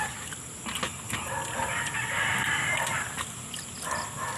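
A rooster crowing once, a long call of about a second and a half starting about one and a half seconds in, with a few light clicks around it.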